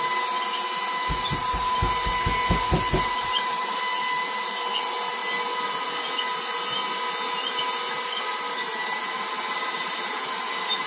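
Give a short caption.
KitchenAid stand mixer running its pasta roller attachment: a steady motor whine as a sheet of pasta dough is fed through the rollers.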